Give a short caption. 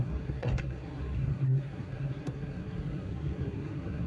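Car driving at road speed, heard from inside the cabin: a steady low rumble of engine and tyres.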